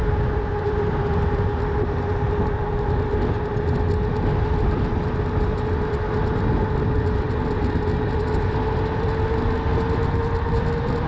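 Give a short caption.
Electric bike's motor whining steadily as it rides.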